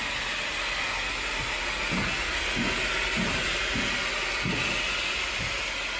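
Water running from a garden hose into plastic buckets: a steady hiss.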